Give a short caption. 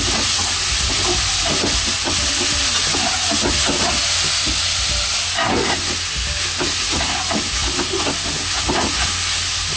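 Bitter melon, pork and onion sizzling in a hot frying pan while a slotted spatula stirs and scrapes them.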